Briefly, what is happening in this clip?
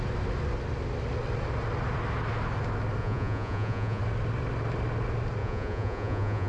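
Steady traffic and road noise heard from a bicycle.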